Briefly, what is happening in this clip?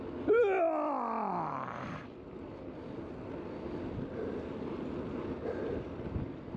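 Wind on the microphone and tyre noise of a bicycle rolling on a paved path.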